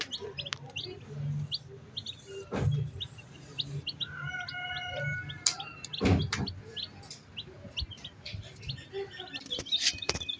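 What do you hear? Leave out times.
Baby chicks peeping: a steady scatter of short, high cheeps.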